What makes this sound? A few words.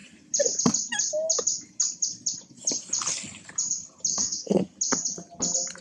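chirping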